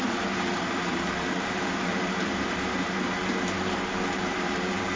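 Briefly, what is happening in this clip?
Countertop electric blender running at a steady speed, blending a thick red pepper relish (lyutenitsa) with the jar's lid held down by hand.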